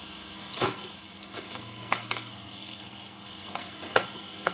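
A few scattered light clicks and taps of metal multimeter probe tips against a circuit board's solder joints and the board being handled, the sharpest about four seconds in, over a faint steady hum.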